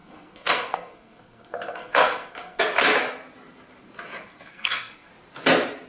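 Sharp mechanical clicks and clunks from the cassette door of a 1974 Tandberg TCD 310 cassette deck as it is ejected open and handled. About eight separate clicks come at irregular intervals, each with a short ringing tail.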